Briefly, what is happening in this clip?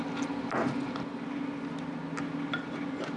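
Steel parts of an old metal lathe handled and worked by hand: scattered metallic clicks and knocks.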